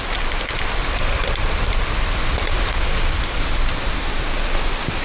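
Rain falling in woodland with scattered sharp drips and clicks, and footsteps rustling through wet undergrowth, over a low rumble of wind on the microphone.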